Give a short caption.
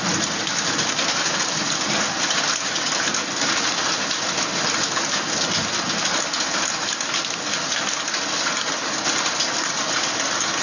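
Heavy rain pouring down on foliage and open ground, a dense steady hiss of countless drops.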